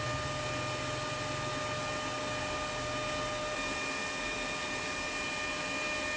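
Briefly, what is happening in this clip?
Steady electrical whine and hum of several pitches over background noise.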